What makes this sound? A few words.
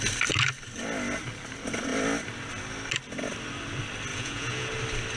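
dirt bike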